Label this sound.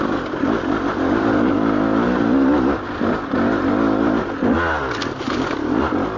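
dirt bike engine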